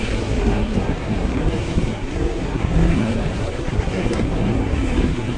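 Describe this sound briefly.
Wind buffeting the camera's microphone during paraglider flight: a loud, steady low rumble that swells and eases.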